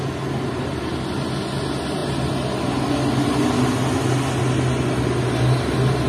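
Motorboat engine running as the boat cruises past: a steady low hum that grows a little louder from about two and a half seconds in.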